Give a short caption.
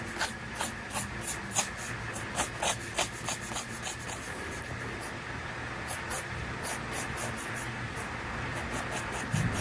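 Mechanical pencil sketching on a paper pad, faint.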